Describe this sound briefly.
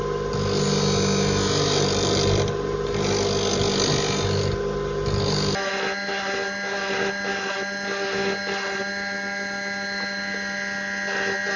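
Electric bench grinder running while the bevel of a steel cold chisel is ground against its wheel.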